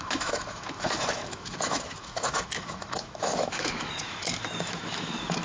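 Irregular metallic clicks and clinks of hand tools and fittings being handled under the hood while the stock fuel filter housing on a 24-valve Cummins is being disconnected.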